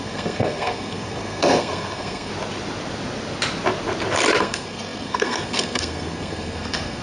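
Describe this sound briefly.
Irregular light clicks and taps of small model train parts being handled and fitted on a workbench.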